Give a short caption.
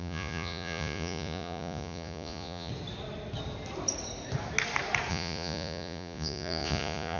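A basketball being dribbled and bouncing on an indoor court.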